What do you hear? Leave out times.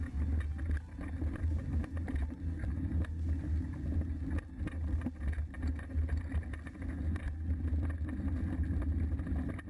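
Mountain bike riding fast over a dirt trail, heard through a camera mounted on the bike: a loud, steady low rumble of wind on the microphone and tyre noise, with constant rattling and knocking from the bike over bumps.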